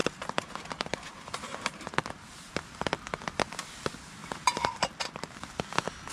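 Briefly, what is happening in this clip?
Heavy rain falling on a nylon hammock tarp overhead, a dense irregular patter of drops with the odd louder hit.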